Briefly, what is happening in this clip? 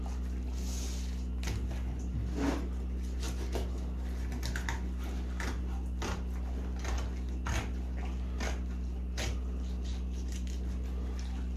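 Fillet knife cutting and scraping through a fish on a wooden plywood table: scattered clicks, taps and scrapes of blade and fish against the board.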